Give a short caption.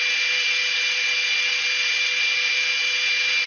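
Steady whir of a FLYING BEAR LaserMan laser engraver's fans at work: the smoke-filter blower and the mainboard cooling fan running.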